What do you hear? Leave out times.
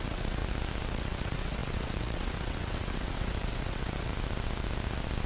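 Steady chorus of insects, a continuous high-pitched buzz, over the trail camera microphone's even hiss.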